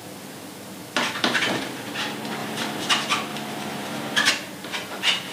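Palette knife dabbing and scraping paint onto a canvas: a run of short, irregular scratchy strokes starting about half a second in, with a faint steady hum underneath.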